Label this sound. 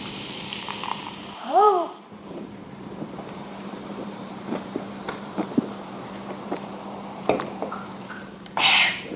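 cola pouring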